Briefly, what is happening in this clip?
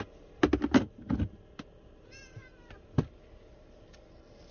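Dry cat kibble rattling and clattering as it is poured into a bowl and handled.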